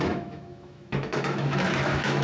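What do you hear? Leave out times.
A metal baking tray being slid into a wall oven.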